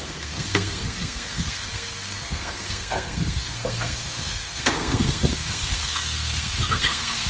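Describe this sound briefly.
Pelmeni sizzling as they fry in oil in a wide pan over charcoal, with a metal ladle scraping and clicking against the pan as they are stirred.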